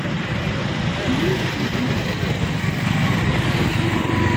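Steady road traffic noise from vehicles crossing a bridge, a continuous low rumble with faint voices in the background.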